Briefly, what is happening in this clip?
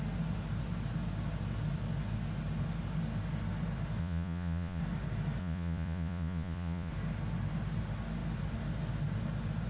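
Steady low rumble.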